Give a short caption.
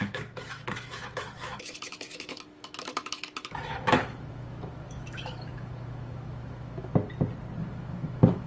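A metal spoon clinks rapidly against a small stainless-steel pitcher while stirring espresso and syrup.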